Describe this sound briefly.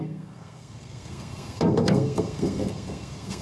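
Metal clunks and clatter as a removed fan pulley and hand tools are set down on the steel ledge of the compressor enclosure.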